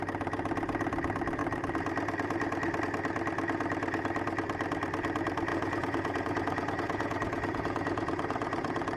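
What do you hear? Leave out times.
Live-steam engine of a 3-inch scale Case traction engine running steadily as it drives along, with a fast, even mechanical beat.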